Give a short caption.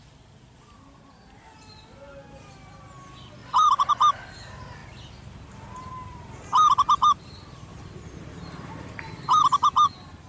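Zebra dove cooing.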